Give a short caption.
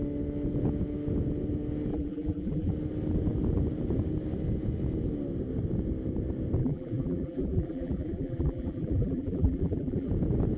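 Motorcycle engine running under way, its pitch climbing slowly as the bike gathers speed.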